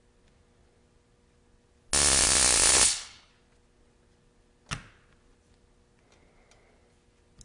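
Yellow Jacket stun-gun phone case sparking across its electrodes: a loud, rapid electrical crackle lasting about a second, about one and a half seconds in. A single sharp click from the case's switch follows a couple of seconds later.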